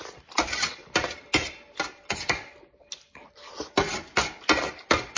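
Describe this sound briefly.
A metal spoon scraping and clinking again and again against an enamel plate as rice is scooped up and eaten, in irregular sharp clicks and short scrapes, with eating sounds between.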